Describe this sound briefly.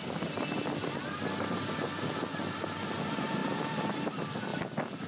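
Motorboat under way at towing speed: steady engine hum under the rush of the churning wake, with wind buffeting the microphone in irregular knocks.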